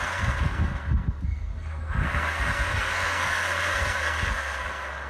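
Brushless motor and drivetrain of a Traxxas E-Revo 1/10 RC truck running with its wheels spinning freely off the ground, a steady whirring hiss. It drops out briefly about one and a half seconds in, picks up again, and winds down near the end as the truck brakes.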